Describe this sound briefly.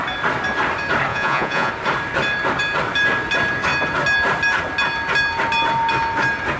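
Level crossing bell ringing in quick repeated strokes as a heritage steam train passes the crossing, over the steady clatter of the carriage wheels on the rails.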